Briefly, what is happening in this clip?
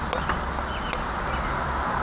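Utility knife blade cutting into a wooden walking stick along scored pattern lines: about ten sharp clicks at irregular intervals as the blade slices chips away, over a faint scraping.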